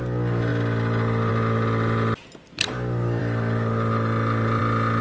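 Electric air compressor of a Demco Stay-IN-Play DUO supplemental braking system running with a steady hum. It starts with a click, breaks off briefly about two seconds in, then clicks on again and runs on. This is the unit pressurizing its air cylinder to push the brake pedal, as in a breakaway-switch test.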